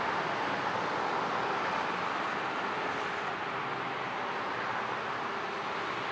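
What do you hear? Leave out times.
Airbus A320's twin jet engines running at taxi power while the airliner taxis, heard as a steady rushing whine.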